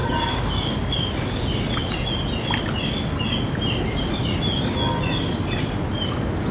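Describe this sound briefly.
A small boat's engine running steadily.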